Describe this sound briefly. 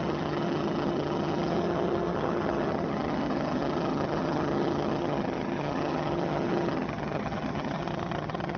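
Paramotor engine and propeller running in flight.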